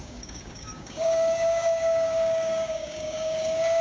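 Steam whistle of an Arthur Koppel narrow-gauge field-railway steam locomotive, blown in one long steady blast that starts about a second in.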